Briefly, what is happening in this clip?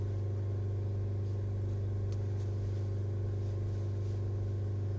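Steady low hum inside a Kintetsu 3200 series electric train standing at a station before departure, from its running onboard equipment, with a few faint clicks.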